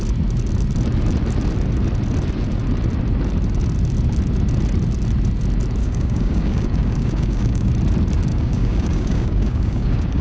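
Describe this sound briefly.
Honda ADV160 scooter's single-cylinder engine running steadily while riding, over a constant low rumble.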